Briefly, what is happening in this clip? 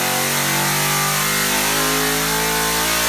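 LS 408 stroker V8 with an Edelbrock Super Victor single-plane intake, run on an engine dyno. It idles.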